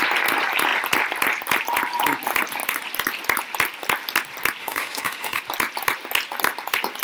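Audience applauding, dense at first and thinning to fewer, separate claps by the end.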